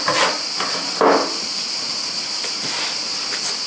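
Metal bench scraper scraping across a wooden pastry board, a few quick strokes, then one sharp knock about a second in as it is put down on the board. After that only faint handling of dough.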